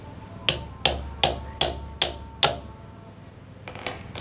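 A large chopping knife striking down onto a wooden block, six sharp chops about two or three a second, then a few lighter taps near the end.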